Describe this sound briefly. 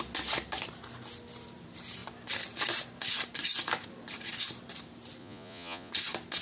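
Tarot cards being shuffled by hand, stiff cards slid and dropped onto the pile in quick, irregular clicks and slaps, with a few louder knocks now and then.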